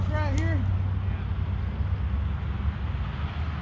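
ECHO CS450P gas chainsaw idling steadily, with a man's brief voiced sound in the first second.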